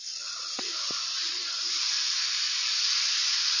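Dosa batter sizzling on a hot iron tawa as it is spread round with a ladle: a steady hiss. Two short knocks come just under a second in, like the ladle touching the pan.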